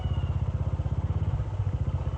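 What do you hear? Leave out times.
Freshly tuned Honda RS125 Fi motorcycle's single-cylinder engine running at low speed while riding, swelling and easing off with the throttle.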